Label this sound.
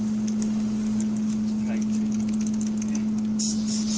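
air gun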